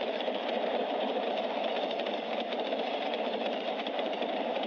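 Frisco freight train's boxcars rolling past close by, a steady, unbroken rumble of wheels on rail. The old film soundtrack has little bass.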